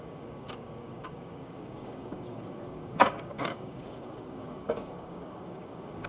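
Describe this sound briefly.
Scattered light clicks and clinks of hand tools on the metal parts of a snowmobile engine.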